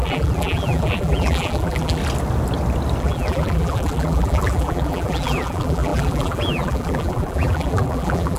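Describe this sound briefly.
Underwater ambience.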